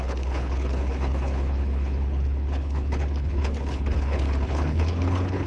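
Rain pattering hard on a car while its engine runs underneath in a steady low drone. The engine note shifts slightly about five seconds in. The car is straining on a steep, rain-wet, algae-slick slope where its wheels spin.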